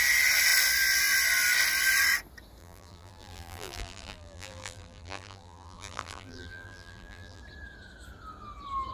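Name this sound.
angle grinder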